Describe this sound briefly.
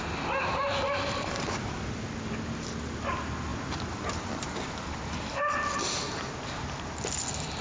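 A dog giving a few short, high-pitched yips and whimpers.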